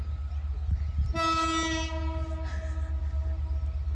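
Diesel locomotive horn sounding once, a single steady blast of about a second and a half that then fades, from the out-of-sight lead locomotive of an approaching freight train at a level crossing, over a steady low rumble; a brief thump comes just before it.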